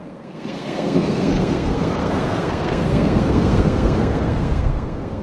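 Surf breaking and rushing around a wader's legs, swelling about a second in and easing off near the end, with wind buffeting the microphone.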